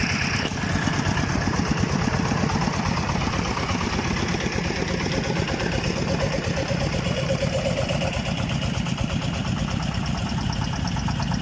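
Several small single-cylinder diesel engines driving water pumps, running steadily with a rapid low chugging.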